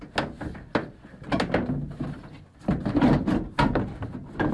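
Plastic wheel-well liner of a 2015 Ram 2500 being bent and pulled out of the wheel arch, with irregular scraping, crinkling and knocks as it flexes and rubs against the arch and tyre.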